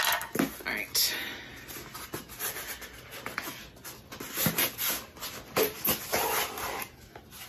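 Cardboard subscription box being opened and handled: rustling and scraping of the flaps and paper, with sharper knocks about half a second in and again around four and a half to five and a half seconds in.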